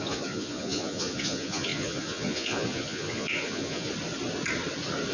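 Butter sauce cooking in a pot: a faint, steady rain-like sizzle with scattered small pops, and two sharper clicks a little past the middle.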